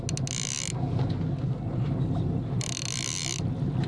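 Fishing reel buzzing in two short bursts while a fish is played on a trolling rod, over the steady low hum of the boat's engine.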